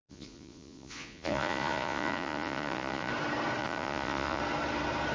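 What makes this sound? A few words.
turret lathe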